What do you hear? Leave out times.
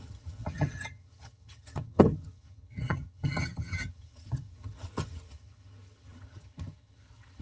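Clay bricks knocking and scraping against wooden boards as they are lifted and handled.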